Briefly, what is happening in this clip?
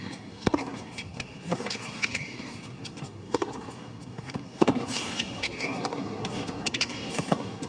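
Hard-court tennis rally.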